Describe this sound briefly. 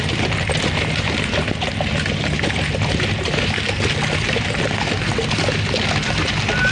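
Hooves of a column of horses, heavy drum horses among them, clip-clopping at a walk on wet tarmac.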